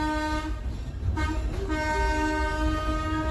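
A train whistle sounds what fits the standard grade-crossing signal: a long blast ending about half a second in, a short toot, then another long blast. Under it runs the low rumble of the moving train.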